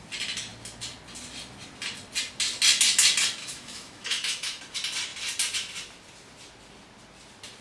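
Light metal clinks and rattles of a steel brace, bolts and washers being handled and fitted against a steel leg stand: a run of quick small knocks, loudest midway.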